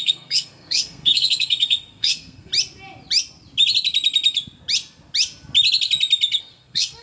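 Long-tailed shrike (cendet) singing loudly: four fast rattling trills, each under a second long, alternating with single sharp notes that sweep steeply upward in pitch.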